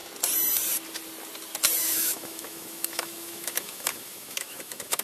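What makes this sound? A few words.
cordless drill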